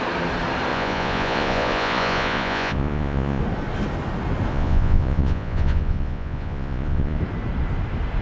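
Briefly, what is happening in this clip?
Passenger aircraft engines running loud, an even roar over a steady hum of several tones.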